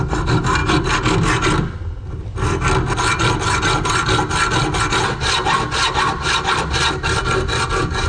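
Hacksaw with an English Eclipse blade cutting through the steel end of a shotgun's hinge pin held in a vise, in steady back-and-forth strokes, with a short pause about two seconds in.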